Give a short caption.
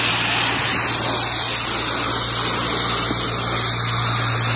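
Pressure washer jet blasting a jet ski's fiberglass hull: a steady loud hiss of spray over a low hum.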